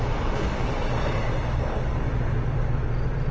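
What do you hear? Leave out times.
JR 811 series electric multiple unit running, heard from inside the car: a steady low rumble of wheels and motors.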